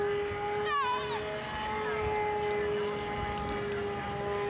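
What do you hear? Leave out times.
RC aerobatic plane's motor and propeller whining at a steady, high pitch.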